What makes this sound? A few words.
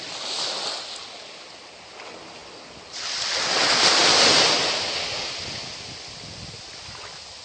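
ocean waves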